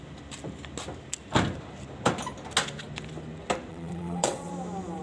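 Footsteps in rubber flip-flops slapping on a concrete floor: a handful of sharp, irregular slaps and knocks. From about four seconds in, a steady mechanical hum with a wavering pitch joins them.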